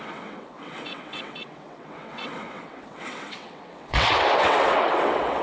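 A single close gunshot from a hunting gun about three and a half seconds in, its report echoing through the forest and dying away slowly over the following seconds.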